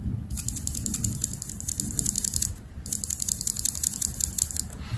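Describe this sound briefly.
Copic alcohol marker nib scribbling on paper in quick, short strokes, a fast scratchy patter that stops briefly each time the marker lifts.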